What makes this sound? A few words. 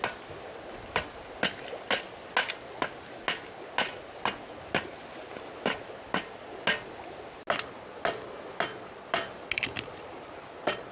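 knocking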